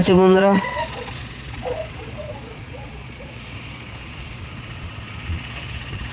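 A voice for under a second at the start. Then faint outdoor background with a few faint short clucks from distant chickens, and a thin steady high whine throughout.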